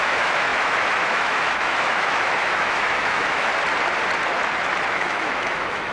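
Large crowd applauding after a winning shot, a dense steady clapping that eases off slightly near the end.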